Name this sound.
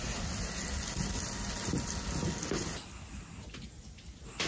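frying pan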